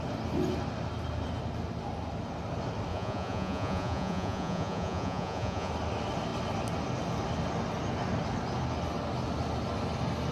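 Vishal 435 combine harvester's diesel engine and machinery running steadily as it harvests wheat.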